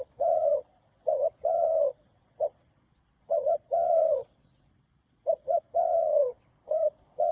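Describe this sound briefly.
Spotted dove cooing over and over.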